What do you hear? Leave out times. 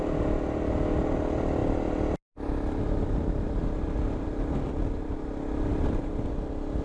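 Honda CRF300 Rally's single-cylinder four-stroke engine running steadily at cruising speed on a dirt track, over tyre and road rumble.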